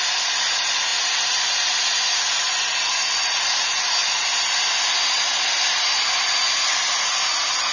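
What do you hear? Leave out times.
Electric drill spinning a buffing pad against a plastic headlight lens: a steady hiss with a thin high motor whine.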